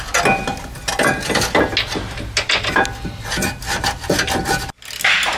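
Steel brake caliper mount bracket clinking, knocking and scraping against the hub and rotor as it is fitted in place by hand: a run of sharp metallic clinks with short ringing. Near the end the sound breaks off suddenly, and a rougher rasping noise follows.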